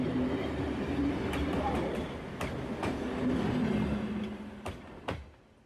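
A train running with a steady rumble and low hum, its wheels giving irregular sharp clicks over rail joints. It fades out near the end.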